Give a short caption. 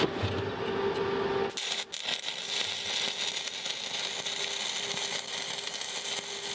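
Electric arc welding a steel anode bolt onto a steel boat hull's keel.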